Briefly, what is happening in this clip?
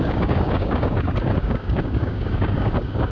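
Loud, steady wind buffeting on the microphone of a camera riding on a moving motorcycle, with the motorcycle's running and road noise underneath.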